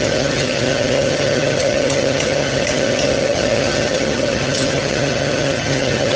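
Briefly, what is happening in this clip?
Boning knife cutting and scraping along beef rib bones.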